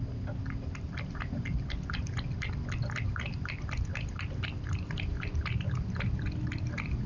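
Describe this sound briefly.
A cat lapping chicken broth from a steel bowl.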